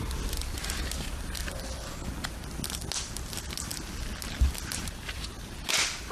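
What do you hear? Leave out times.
Small kindling fire of dry split wood crackling faintly, with a few sharp wood snaps.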